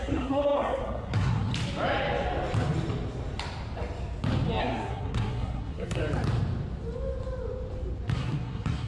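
Volleyball being hit and bouncing on a hardwood gym floor: about nine sharp slaps, irregularly spaced. Players' voices are heard faintly between them.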